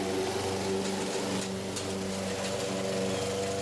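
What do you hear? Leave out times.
Honda HR194 push lawn mower's four-stroke engine running.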